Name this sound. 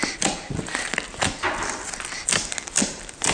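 slime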